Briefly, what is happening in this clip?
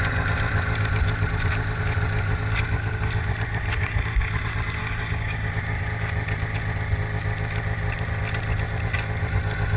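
Arctic Cat ZR 500 snowmobile's two-stroke engine running at a steady pitch as the sled rides.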